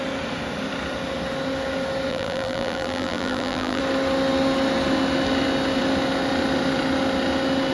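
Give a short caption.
Steady hum of a powered-up Doosan Z290SMY CNC turn-mill: cooling fans and motors running, with two steady tones, one low and one an octave above, that drop out and come back.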